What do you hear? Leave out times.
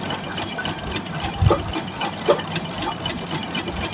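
Classic straight-stitch treadle sewing machine running steadily while stitching free-motion embroidery, a fast even run of needle clicks with a few louder knocks.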